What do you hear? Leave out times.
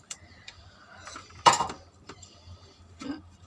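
Small clicks and taps of eating by hand, as fingers work rice and vegetable curry on a plate, with mouth sounds.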